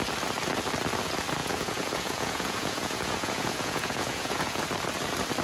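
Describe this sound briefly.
Steady rain falling: an even hiss made of many small drop impacts that carries on without a break.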